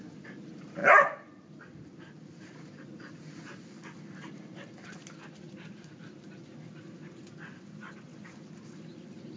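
A whippet gives one short, sharp bark about half a second in. Afterwards there are only faint, scattered scratches of paws digging in loose soil.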